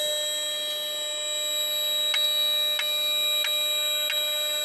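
Two-post vehicle lift raising a car: the lift's power unit gives a steady whine. From a little over two seconds in, the safety locks click about every two-thirds of a second as the carriages ratchet upward.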